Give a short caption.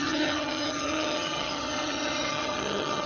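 Vertical hydraulic baler's electric motor and hydraulic pump running with a steady hum.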